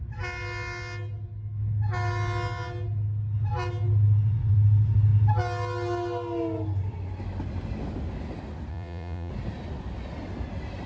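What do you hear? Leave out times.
Loaded freight cars rolling past with a steady rumble and wheel clatter.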